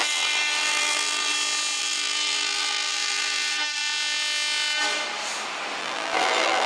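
Diesel locomotive sounding one long horn blast of about four to five seconds over the rumble of the approaching train, after which the train runs past close by.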